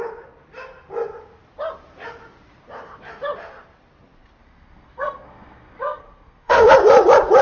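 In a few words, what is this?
dog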